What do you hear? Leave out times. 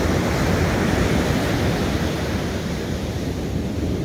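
Ocean surf breaking and washing up a sandy beach, a steady rush of waves.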